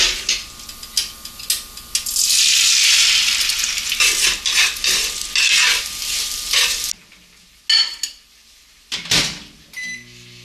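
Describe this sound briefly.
A run of short kitchen sounds: a metal spoon clinking and stirring in a ceramic bowl of batter, food sizzling in a frying pan, and a microwave oven clicking, with one short beep.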